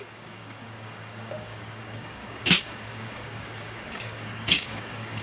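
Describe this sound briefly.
Metal pieces clinking as engine parts and tools are handled.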